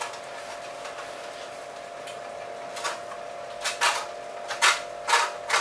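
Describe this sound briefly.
Lemon rind being grated on a metal hand grater for zest.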